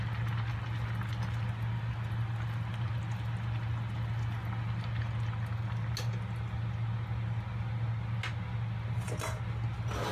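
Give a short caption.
Spaghetti cooking in water in a stainless steel pan, heard as a steady hiss over a steady low hum.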